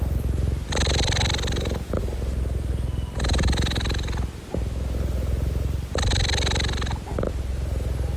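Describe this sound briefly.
Domestic cat purring steadily at close range.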